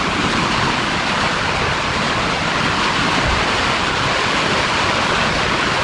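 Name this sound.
hiss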